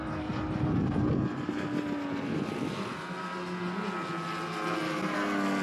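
Propeller engines of several radio-controlled model aircraft flying in formation, a steady drone made of several pitches at once. Near the end one model passes low and its pitch slides down as it goes by. A brief low rumble about a second in is the loudest moment.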